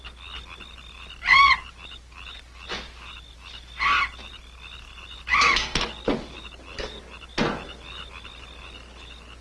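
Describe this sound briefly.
Night ambience of frogs croaking.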